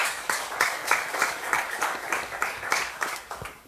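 Audience applauding, many hands clapping at once, the applause dying away near the end.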